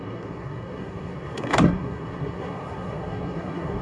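A light click and then a single solid thump just under two seconds in, over steady outdoor background noise.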